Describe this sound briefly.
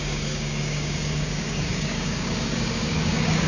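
Polish SA137 diesel multiple unit pulling into the platform, its diesel engine running with a steady low drone that grows louder as the train draws near.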